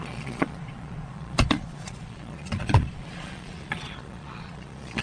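Low steady hum in a car cabin, with several sharp clicks and knocks scattered through it. The loudest knocks come about one and a half and three seconds in.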